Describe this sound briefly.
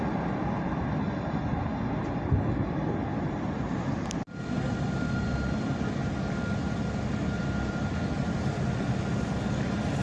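Electric city trams running on street track, a steady rumble of wheels on rail.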